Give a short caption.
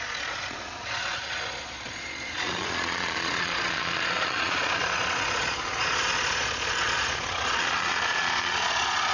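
Reciprocating saw cutting through the sheet-metal floor pan and rocker sill of a Honda Civic, the blade rattling through the steel, its level rising and falling as it bites.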